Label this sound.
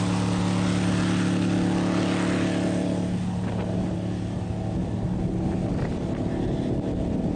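airboat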